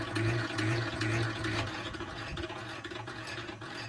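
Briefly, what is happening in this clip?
Honey extractor spinning frames of honeycomb in its stainless steel drum, a steady whirr with rattling.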